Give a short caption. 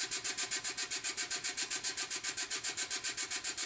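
Air-driven pump of a Compac A5816-C air-hydraulic bus jack running with a rapid, even pulsing. Its three-stage ram is extending under the weight of a bus.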